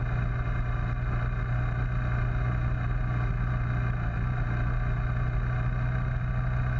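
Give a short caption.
Suzuki King Quad 400FS ATV's single-cylinder engine running steadily while riding along a gravel trail.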